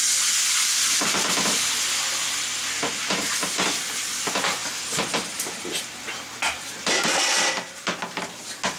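Bay scallops dropped into smoking-hot olive oil in a stainless steel skillet: a loud sizzle that slowly dies down over a few seconds, then a spatula scraping and tapping the pan as they are stirred, with a brief swell of sizzling again about three-quarters of the way through.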